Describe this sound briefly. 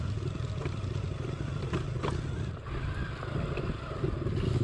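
Motorcycle engine running steadily as the bike is ridden down a steep, rough off-road slope, with clattering and scraping from the bike over the rough ground.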